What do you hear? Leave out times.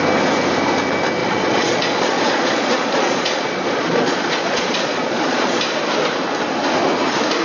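12-station poultry batching conveyor line running: a steady loud machine clatter of belts and rollers, with frequent sharp clicks and knocks.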